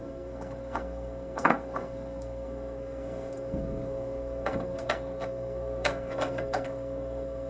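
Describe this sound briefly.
1940 Zenith 10S464 tube radio's speaker giving a steady hum while the set is brought up slowly on a Variac at about 100 volts. Scattered sharp clicks come as the band switch and tuning controls are worked.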